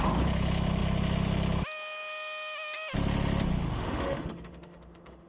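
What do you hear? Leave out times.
Kubota BX25D compact tractor's three-cylinder diesel running while the front loader is raised.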